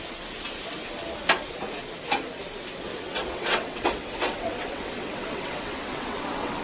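Metal spatula knocking and scraping against a steel grill tray as chopped kokoreç is turned, several sharp clacks between about one and four seconds in, over a steady background noise.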